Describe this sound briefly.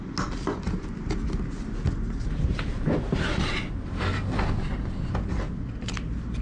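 Light clicks, taps and a short scrape of hands working a carved rubber eraser stamp with an art knife on a wooden tabletop.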